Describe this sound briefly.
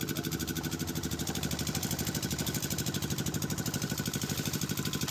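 An engine running steadily at an even, rapid chug.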